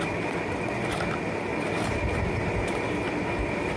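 Paperboard box being handled and opened: faint scraping of card flaps and a few light clicks over steady background noise with a thin high whine.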